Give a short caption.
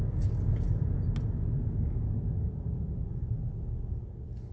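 Steady low rumble of a car driving, heard inside the cabin.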